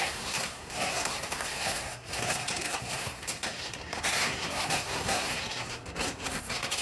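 Motor-driven tin can seaming machine running as tins are sealed: a steady motor hum under loud, irregular metallic clicking and clattering, cutting off about seven seconds in.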